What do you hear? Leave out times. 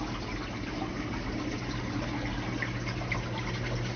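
Steady running and trickling water from a reef aquarium's circulation, over a low steady hum, with scattered small drips and pops.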